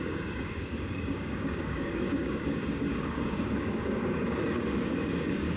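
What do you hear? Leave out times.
Norfolk Southern intermodal freight train's cars, loaded with semi-trailers, rolling past.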